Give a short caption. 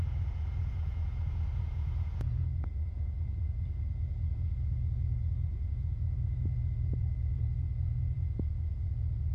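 Steady, low engine rumble with an even pulse, with a thin steady high whine over it and a few faint knocks.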